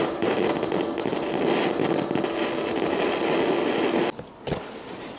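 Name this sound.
MIG welder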